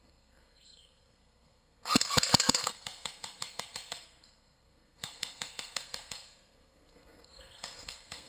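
Airsoft rifle firing rapid strings of shots, about seven a second, in three bursts: a loud one about one and a half seconds in, another about five seconds in, and a fainter one near the end.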